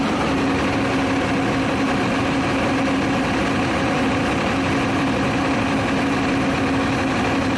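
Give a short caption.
Scania R580's DC16 V8 diesel engine idling steadily, heard close up, with an even low drone and a strong constant hum.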